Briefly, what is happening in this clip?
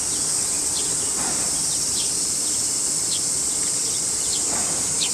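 Chorus of insects: a steady high-pitched drone with many short chirps repeating irregularly over it.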